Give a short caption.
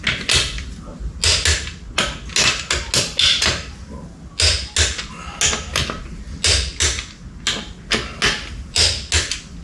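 Ratcheting torque wrench clicking in short, irregular runs of sharp clicks as the front pump bolts of a TH350 automatic transmission are run down.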